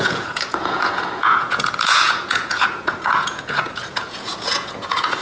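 Flathead screwdriver prying at the seam of a plastic USB charger case: small scrapes and clicks of plastic, with a sharp click about one and a half seconds in and a louder crackling scrape just after.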